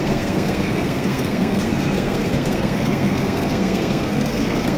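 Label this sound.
running water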